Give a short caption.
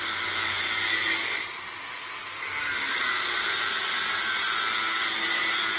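Angle grinder with a cut-off disc cutting through the steel shell of an LG hermetic refrigerator compressor: a steady high whine with grinding.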